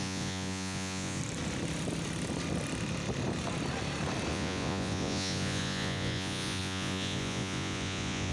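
Motorcycle engine running steadily while riding, with road noise around it.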